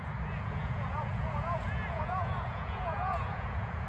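Distant shouts and calls from people around a football pitch during play, faint over a steady low background rumble.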